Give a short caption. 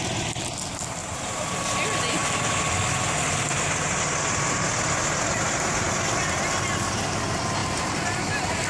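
Parade vehicles rolling slowly past with engines running.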